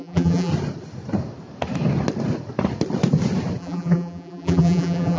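Fireworks display: aerial shells bursting with sharp bangs every second or so, over a continuous crackle and rumble from the bursts.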